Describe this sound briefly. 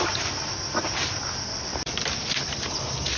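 Steady high-pitched insect chirring over a quiet background. A few faint, scattered clicks and knocks sound through it.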